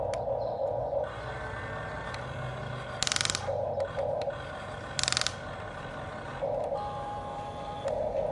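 Huina radio-controlled toy excavator's small electric gear motors whirring in short spells as the arm and bucket move, with two brief harsh rasps about three and five seconds in.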